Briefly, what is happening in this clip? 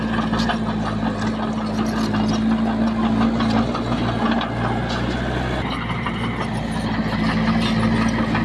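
Heavy diesel earthmoving machinery running steadily under load, with metallic rattling over the engine note.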